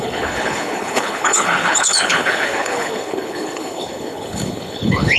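Short, high-pitched animal calls: a cluster of chirps about two seconds in and a quick rising squeal near the end.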